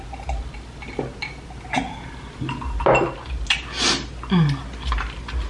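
Close-up sipping from a wine glass, then the glass clinking and knocking as it is handled and set down on the wooden serving board, the loudest knock about three seconds in.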